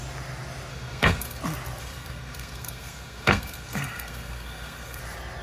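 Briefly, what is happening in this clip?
Bare-fist punches landing on the flat cut face of a live sweet gum tree trunk used as a makiwara.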